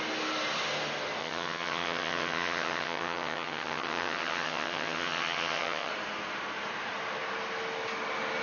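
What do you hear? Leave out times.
Road traffic passing on a street.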